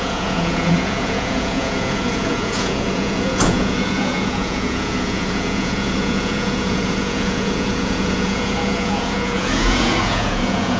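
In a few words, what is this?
garbage truck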